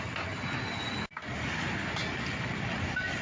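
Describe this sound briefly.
Busy street-food market ambience: steady street noise with cooking sizzle, and scattered clinks and knocks of utensils.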